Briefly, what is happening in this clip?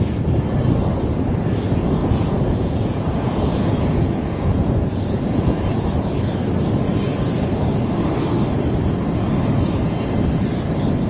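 Airplane engine noise, a steady, even rumble.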